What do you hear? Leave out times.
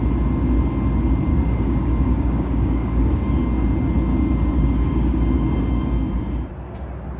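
Boeing 737 MAX 8 cabin noise from a window seat beside its CFM LEAP-1B engine: a loud, steady rush of engine and airflow with a faint steady whine.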